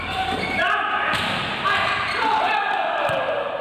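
Volleyball rally: a few sharp smacks of hands on the ball, under players' drawn-out shouts and calls, one a long falling call in the second half.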